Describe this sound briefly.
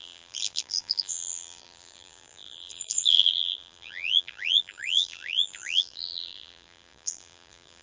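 Wild birds chirping and singing in short spells.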